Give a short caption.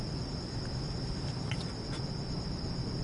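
Night ambience of crickets chirping steadily as a high, even trill over a low background rumble.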